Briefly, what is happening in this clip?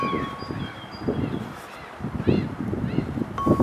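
Small birds chirping again and again.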